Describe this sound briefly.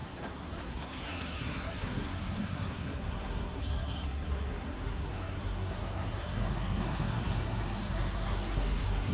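Busy city street traffic: road vehicles, including a double-decker bus, a van and delivery motor scooters, driving past.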